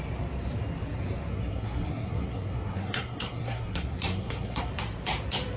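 Hands clapping: a quick run of about ten sharp claps, some four a second, starting about two and a half seconds in over faint steady background noise.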